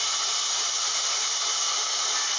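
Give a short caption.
Large vertical band saw running through a log on a sawmill carriage: a loud, steady, hissing whine at an even level.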